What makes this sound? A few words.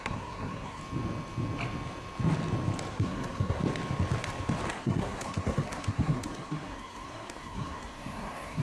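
horse hooves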